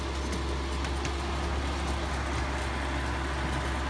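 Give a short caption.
Miniature park train running steadily.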